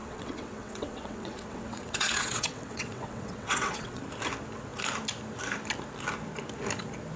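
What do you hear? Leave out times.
Close-up eating sounds of crispy pata, deep-fried pork knuckle, eaten by hand: irregular crunching bites and chewing.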